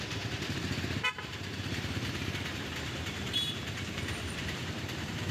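Road traffic running steadily, with a sharp click about a second in and a short horn toot past the middle.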